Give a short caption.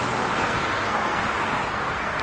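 A Škoda Superb drives past across the level crossing: tyre noise with a low engine hum.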